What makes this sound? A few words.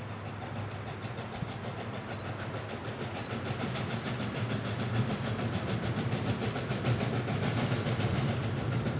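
steam train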